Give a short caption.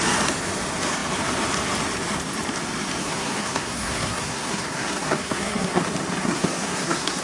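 Dog sled runners sliding steadily over snow as the team pulls, with scattered light clicks and knocks.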